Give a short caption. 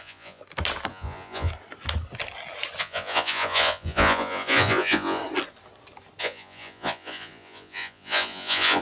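Scissors snipping through a stiff, hard plastic clamshell blister pack.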